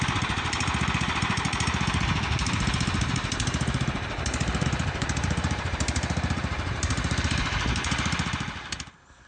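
Lawn mower engine running steadily close by, with a fast, even low pulse and a few sharp clicks over it. The sound cuts off abruptly near the end.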